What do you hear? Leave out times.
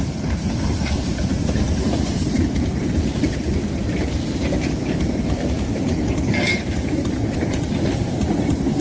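Small narrow-gauge steam locomotive, a 1928 Orenstein & Koppel, chuffing quickly with a steam hiss as it hauls its coaches in, wheels clattering over the track.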